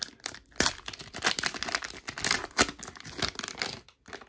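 Foil wrapper of a 1990-91 Skybox basketball card pack being torn open and crinkled by hand. It is a run of irregular sharp crackles, with a short pause near the end.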